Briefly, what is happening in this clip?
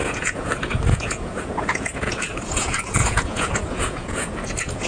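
Close-miked chewing of rice, chicken curry and raw onion eaten by hand: a dense, irregular run of small mouth clicks and crunches.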